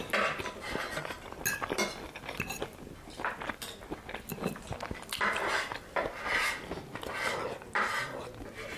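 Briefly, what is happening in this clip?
Close-miked eating of spaghetti: a steel fork clicking and scraping on a ceramic plate as it twirls the noodles, with chewing between bites.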